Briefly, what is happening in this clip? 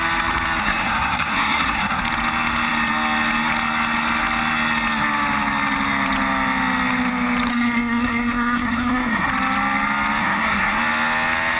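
Sport motorcycle engine running hard on track, its pitch falling as it slows for corners and climbing again under acceleration.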